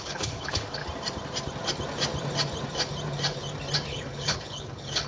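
The 10 HP water-cooled diesel engine of a 7.5 kVA generator turning over as it is hand-cranked to start, with a steady low hum and a sharp knock about four times a second.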